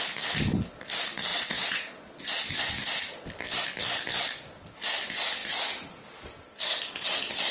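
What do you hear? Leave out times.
Handheld chiropractic adjusting instrument firing against the spine.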